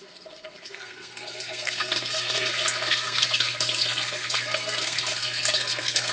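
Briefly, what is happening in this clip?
A stream of water pouring from a pipe into an aquaponics fish-tank barrel, splashing steadily into the water.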